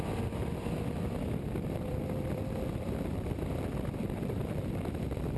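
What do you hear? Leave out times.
Race car engine of a Unipower GT heard from inside the cockpit.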